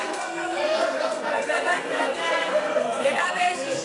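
A room full of schoolchildren talking and calling out at once, many voices overlapping in a hall-like room.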